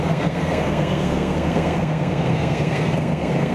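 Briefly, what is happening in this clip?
Go-kart engine running steadily at speed, heard from onboard the kart.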